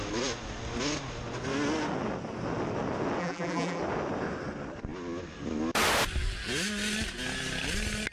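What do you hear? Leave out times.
Motocross dirt bikes racing, their engines revving hard with the pitch rising and falling through throttle and gear changes.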